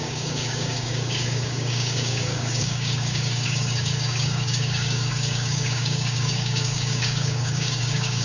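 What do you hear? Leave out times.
GE Spacemaker portable washer (model WWP2050SAXWH) pumping out its wash water, with a steady motor-and-pump hum and the rush of draining water.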